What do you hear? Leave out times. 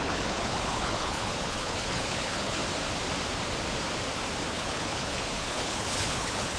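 Steady rush of ocean surf breaking on the beach below, mixed with wind on the microphone.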